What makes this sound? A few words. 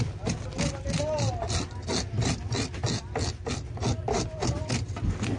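fish scaler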